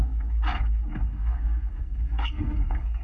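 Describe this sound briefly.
Wind rumbling on the microphone of a camera on the stern of a rowing shell, with a few short knocks from the shell and its oars as the sculler settles in beside the dock.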